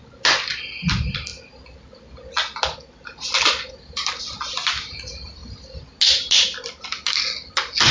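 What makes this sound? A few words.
clicks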